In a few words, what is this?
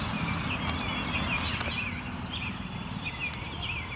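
birds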